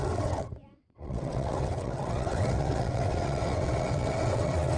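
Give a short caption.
Kyosho Blizzard SR radio-controlled electric snowcat's motor and tracks running over snow, heard close up from a camera mounted on the vehicle. The noise drops out sharply for a moment several times.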